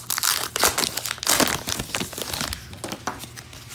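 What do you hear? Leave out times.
Foil wrapper of a 2019 Topps Allen & Ginter trading-card pack being torn open and crinkled by hand.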